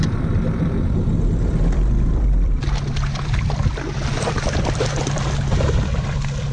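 Boat's outboard motor running under way with wind rush for about three seconds. Then it changes abruptly to two dogs splashing as they run through shallow water, with a steady low motor hum underneath.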